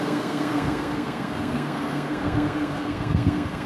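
Boiled ash gourd pieces spooned into a steel kadai of fried spices, with soft knocks and clatters from the spoon and pan, clustered about two and a half to three and a half seconds in, over a steady low kitchen hum.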